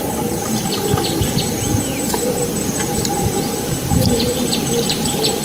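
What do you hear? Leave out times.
Insects trilling steadily in the background, a high pulsing buzz with a lower steady tone under it, with scattered light clicks and a few soft taps.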